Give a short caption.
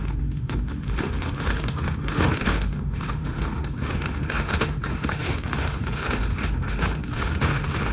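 Plastic mailer bag crinkling and rustling in irregular bursts as it is handled and cut open with scissors.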